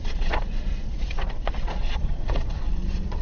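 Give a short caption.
Steady low rumble inside a stopped car's cabin, with faint scattered clicks and ticks.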